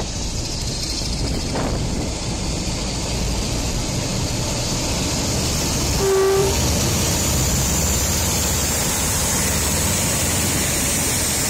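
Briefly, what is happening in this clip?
Train running on the rails, close and loud, a steady rumble with rail noise.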